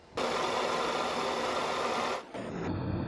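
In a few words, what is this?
shaker screen motor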